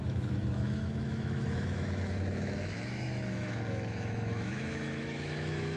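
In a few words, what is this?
motorboat engine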